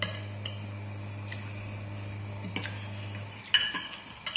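A metal fork and chopsticks clinking and scraping against a glass bowl while eating: a few light clinks, then a quick cluster of sharper clinks near the end. A steady low hum runs underneath and stops about three and a half seconds in.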